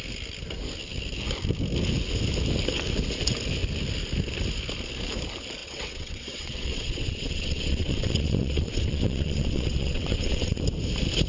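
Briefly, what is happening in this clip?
Wind buffeting the microphone over the rumble and rattle of a mountain bike ridden fast down a dirt singletrack.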